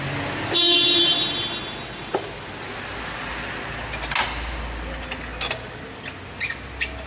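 A car horn sounds briefly about half a second in, over a steady low rumble, followed by a few sharp clicks spaced a second or so apart.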